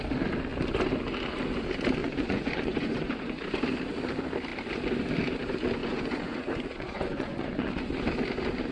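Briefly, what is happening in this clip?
Nukeproof Megawatt electric mountain bike riding down a dirt forest trail: steady tyre noise on dirt and loose gravel.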